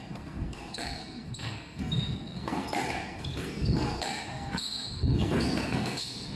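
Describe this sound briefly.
Squash rally: a squash ball struck by rackets and smacking off the court walls many times, with shoes squeaking and shuffling on the wooden court floor.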